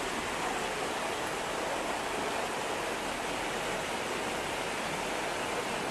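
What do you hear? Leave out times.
Muddy rainwater runoff rushing down a path and pouring over a low step, a steady rushing of flowing water.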